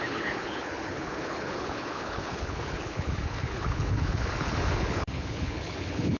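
Sea surf washing over a flat sandy beach, a steady rush with wind gusting on the microphone. The sound breaks off briefly near the end.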